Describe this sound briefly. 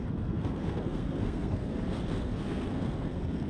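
Wind rushing over the microphone of a camera riding on a Parrot Disco fixed-wing drone in flight, a loud, steady low rumble.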